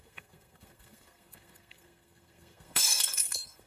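Glass breaking under a car tyre about three seconds in: one loud shattering burst that crackles on for about half a second.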